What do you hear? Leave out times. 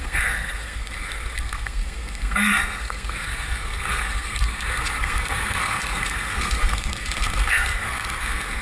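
Specialized Demo 8 I downhill mountain bike ridden over a wet, muddy trail, heard from a camera mounted low on the bike. Continuous rattling and tyre noise over a steady low wind rumble.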